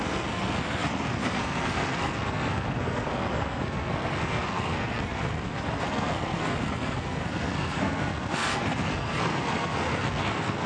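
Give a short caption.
Steady rush of airflow over the onboard camera's microphone on a Sky Surfer radio-controlled glider gliding with its motor off, with a few brief louder gusts.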